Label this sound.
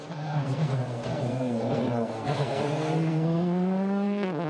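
rally car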